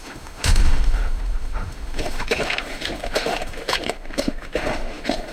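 Siberian husky eating chopped meat from a steel bowl: quick, wet chewing and lapping smacks. A loud thump comes just under a second in.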